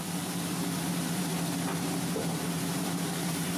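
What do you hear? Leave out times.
Steady hiss of a gas burner and chicken frying in a wok, over a constant low hum. A steel ladle scrapes and clinks against the pan now and then as the meat is stirred.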